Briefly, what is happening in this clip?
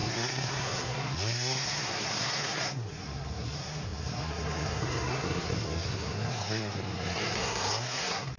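Demolition derby car engines revving up and dropping back over and over, several engines at once.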